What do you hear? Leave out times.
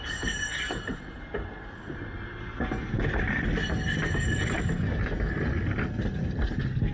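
Low-floor Kagoshima City tram passing close by on its track.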